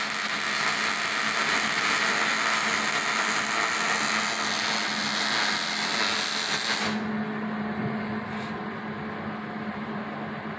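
Electric arc welding on steel roll-cage bars: the arc crackles and hisses steadily, then cuts off suddenly about six and a half seconds in. A steady low hum continues after, with a couple of light knocks near the end.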